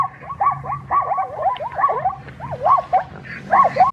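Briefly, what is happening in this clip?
Animal sounds in two parts.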